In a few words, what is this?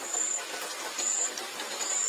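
insect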